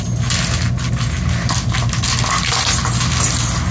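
Light plastic clicks and rattles from a circular track-ball cat toy as a kitten paws at it, with a sharper knock about two and a half seconds in, over a low steady hum.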